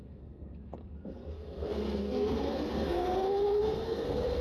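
Electric bike motor whining, rising steadily in pitch as the 1500 W e-bike speeds up, over a rush of wind and tyre noise that builds from about a second in.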